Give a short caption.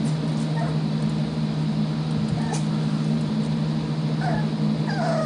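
27-day-old puppies giving short, high, squeaky cries now and then.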